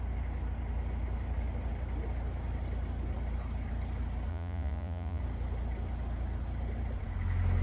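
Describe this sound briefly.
Narrowboat's diesel engine running steadily, a constant low drone with no change in pace.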